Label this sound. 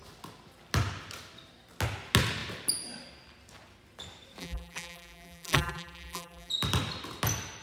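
basketball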